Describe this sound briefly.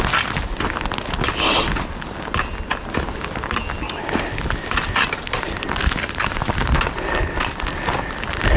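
A hiker's footsteps crunching on a rocky, gravelly trail.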